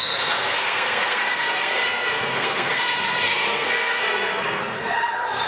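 Basketball game noise in a gym: a ball bouncing and thudding on the hardwood court, with crowd chatter in the hall and a few short high squeaks, the clearest about five seconds in.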